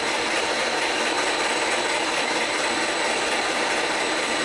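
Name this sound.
machinery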